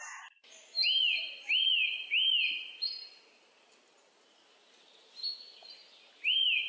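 A bird calling: a repeated, arched chirp given three times in quick succession, then again twice near the end, over faint background noise.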